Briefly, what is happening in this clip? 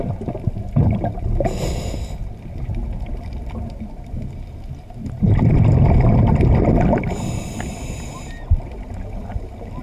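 Scuba diver breathing through a regulator underwater.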